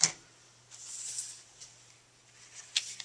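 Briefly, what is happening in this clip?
Plastic paper trimmer clattering with a quick run of sharp clicks and knocks as it is handled and moved aside.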